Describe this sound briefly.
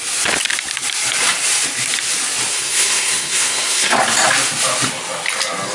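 Cooking liquid and chiles poured into a glass blender jar.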